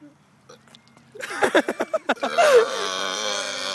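A man's voice: a few loud syllables about one and a half seconds in, running into one long, drawn-out shout with his voice dipping in pitch.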